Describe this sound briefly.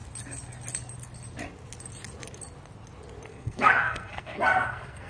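A dog barking in play: about six short barks.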